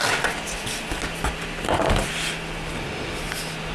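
Sheets of a pattern paper block being handled: a sharp paper snap and rustle at the start, then shorter rustles about a half and one and a half seconds in.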